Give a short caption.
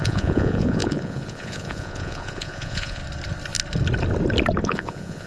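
Scuba diver breathing through a regulator underwater.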